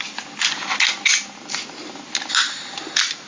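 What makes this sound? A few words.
lighter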